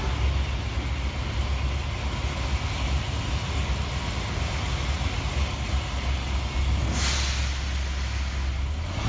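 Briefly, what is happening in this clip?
Jeep Grand Cherokee V8 blipped and revved several times inside a parking garage, the engine note climbing and dropping again with each rev over a deep, steady idle rumble.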